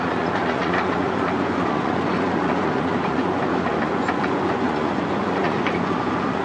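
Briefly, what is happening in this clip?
Caterpillar D8N crawler dozer working and pushing dirt: its diesel engine runs steadily under load amid the clanking of steel tracks, with a couple of squeals that slide in pitch.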